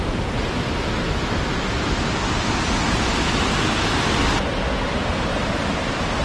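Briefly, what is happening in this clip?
Bell Gorge waterfall: a steady, full rush of falling water.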